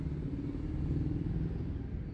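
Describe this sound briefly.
An engine running steadily, a low rumble with a faint wavering hum.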